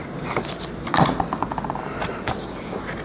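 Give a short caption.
Paper card stock being handled and pressed down on a table while a panel is glued in place: scattered light taps and rustles.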